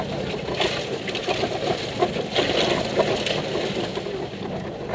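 Car engine running with knocks and rattles from the cabin as the car bumps down a rough dirt track, heard from inside the car.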